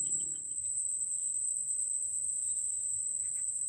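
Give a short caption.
Insects trilling in the rice paddy: one steady, unbroken high-pitched drone, with a few faint chirps.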